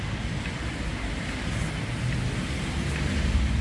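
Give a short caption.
Alstom NGT DX DD low-floor tram approaching and pulling in to a stop.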